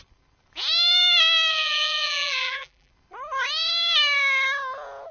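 Cat meowing: the end of one call, then two long drawn-out meows of about two seconds each. The second meow rises in pitch at its start and turns rough at its end.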